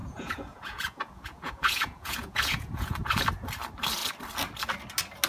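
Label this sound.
hand saw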